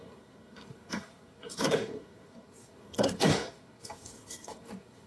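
Knocks and clicks of metal parts and mounting hardware being handled as the remote oil cooler is fitted to its bracket. There are a few short knocks, with the loudest about two seconds and three and a half seconds in.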